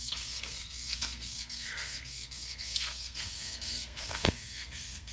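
Aerosol can of fabric and vinyl spray dye hissing as it is sprayed over a car interior part, with one sharp tick about four seconds in.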